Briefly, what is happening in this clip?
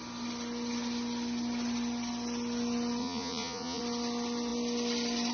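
Electric-motor-driven masala grinder (pulveriser with cyclone collector) running steadily: a loud, even hum at one pitch with higher whining tones over a rushing whir.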